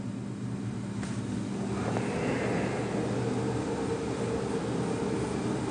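Steady mechanical hum of a fan-type machine running, growing louder about one and a half seconds in, with a faint click about a second in.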